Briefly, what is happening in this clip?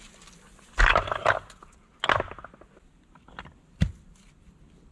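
Flat stones clacking against each other as they are picked from a pile and set down.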